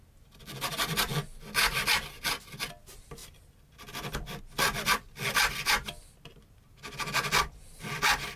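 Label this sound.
hand saw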